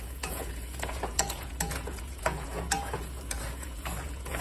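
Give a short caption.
Sliced bitter melon and egg frying in a stone-coated wok, stirred and tossed with wooden chopsticks: a soft sizzle with frequent light clicks and taps of the chopsticks against the pan.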